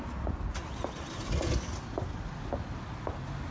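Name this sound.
footsteps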